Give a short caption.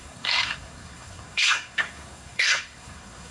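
Eclectus parrot calling: a few quick clicks and chirps, a short rasp.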